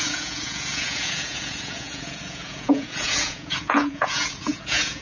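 Coconut milk poured into a hot pan of sautéed chicken, hissing and sizzling as it lands, the hiss fading over about three seconds. Then a wooden spoon stirring, with short scrapes and knocks against the metal pan.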